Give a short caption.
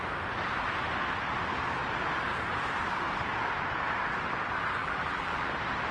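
Steady airport apron noise.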